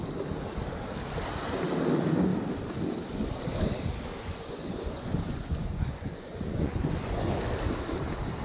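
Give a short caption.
Surf washing and breaking against the rocks below, with gusty wind buffeting the microphone; the surf swells up a few times.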